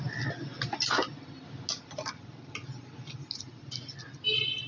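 Scattered small clicks and taps over a low steady hum, the loudest about a second in. About four and a half seconds in, a short high tone sounds briefly.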